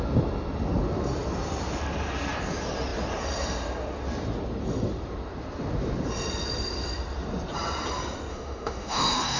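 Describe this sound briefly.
Amtrak Superliner passenger cars rolling slowly past with a steady low rumble.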